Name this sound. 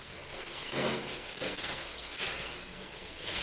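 plastic bag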